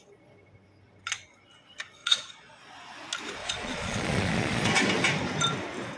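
Three sharp metal clinks at the lathe, then a rushing noise that swells for a couple of seconds and fades again.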